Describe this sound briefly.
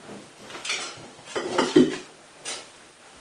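Dishes and cutlery clattering as they are handled at a kitchen counter.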